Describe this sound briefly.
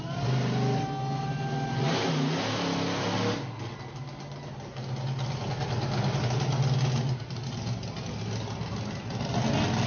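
Monster truck engine revving hard, its pitch rising and falling with the throttle.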